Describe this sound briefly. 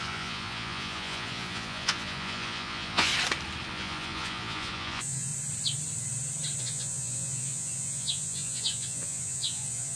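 Banana leaves rustling and crackling as they are handled, with a few sharp crinkles.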